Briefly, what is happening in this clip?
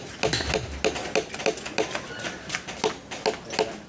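Wooden mallet striking a small metal chisel to punch the cut-outs of a hide shadow puppet laid on a wooden block.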